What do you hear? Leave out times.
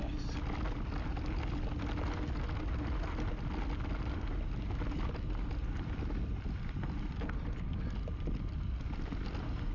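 Wind buffeting a handlebar-mounted camera's microphone, with the tyres of a Trek Remedy mountain bike rumbling over a dirt singletrack as it descends at speed; loud and steady throughout.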